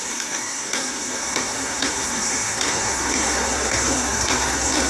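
Irregular sharp ticks and crackles, a few a second, from a hot wood stove with a coffee pot perking on top, over a steady low hum.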